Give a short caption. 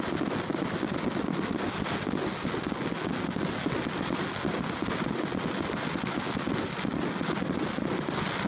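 Fireworks barrage from a ground-fired multi-shot battery: a rapid, unbroken string of launch thumps and aerial bursts, with no pauses.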